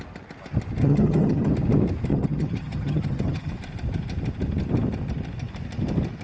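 A small moped engine running, louder and rougher from about a second in, over a steady fine ticking.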